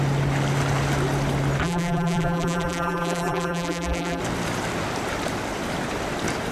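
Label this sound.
engine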